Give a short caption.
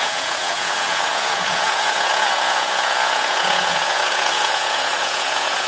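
Homemade jigsaw powered by a 12V high-speed DC motor, running steadily as its crank-driven blade saws through MDF board.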